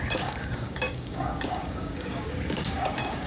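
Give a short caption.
Close-up eating sounds: chewing with scattered sharp clicks and lip smacks as food is eaten by hand from a plate.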